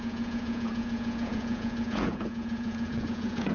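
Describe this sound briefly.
Citroën Jumper 2.2 HDi four-cylinder diesel engine idling steadily.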